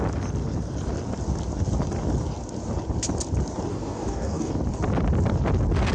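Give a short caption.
Longboard's urethane wheels rolling over pavement while the rider pumps, with wind buffeting the camera's microphone. A few sharp clicks.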